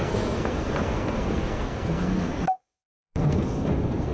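Busy airport terminal ambience: an indistinct crowd murmur and general bustle in a large hall. About two-thirds of the way through, a sharp click cuts the sound to dead silence for about half a second, an audio cut, before the ambience returns.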